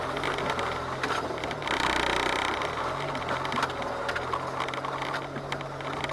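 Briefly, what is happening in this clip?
Jeep Wrangler engine running at low revs, its note rising and falling slightly as it crawls over the trail, under a loud, continuous crackling of tyres rolling over dry leaves and sticks.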